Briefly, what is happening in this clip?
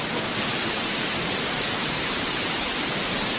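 Steady, even hiss, strongest in the high end, with no other sound standing out.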